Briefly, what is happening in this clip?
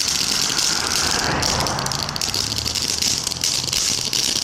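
TNT Short Stack fountain firework burning on the ground: a steady hiss with dense crackling as it sprays sparks.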